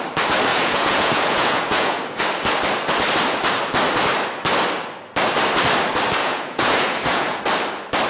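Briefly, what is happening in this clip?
.22 rimfire pistols fired by a line of shooters: a rapid, overlapping string of sharp shots, each with a long echoing tail from the indoor range.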